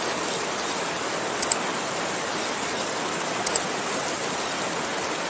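Steady rain hiss with raindrops tapping on a window pane, a few sharper drop taps standing out about two seconds and four seconds in.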